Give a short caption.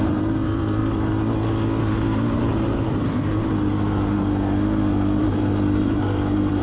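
ATV engine running at a steady, even pitch as the quad rides along.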